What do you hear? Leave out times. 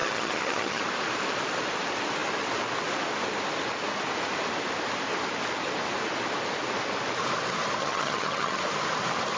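Mountain stream rushing over rocks and small cascades.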